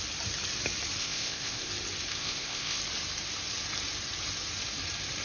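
Diced pork and chopped onion sizzling steadily in oil in a frying pan as they are stirred with a silicone spatula.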